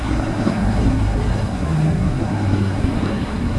Ulica slovenske osamosvojitve, Maribor, Slovenia - corners for one minute
one minute for this corner: Ulica slovenske osamosvojitve
22 August 2012, 22:32